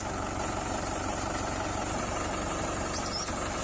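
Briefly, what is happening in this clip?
Mahindra 575 DI tractor's four-cylinder diesel engine running steadily at a low, even beat.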